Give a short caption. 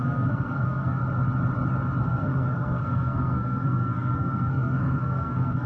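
Electric stand fan running with a steady hum and a constant thin whine above it.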